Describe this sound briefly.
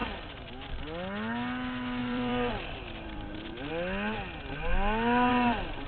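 Turbocharged 2008 Polaris Dragon 800 snowmobile's two-stroke twin revving up and down in a series of quick throttle blips.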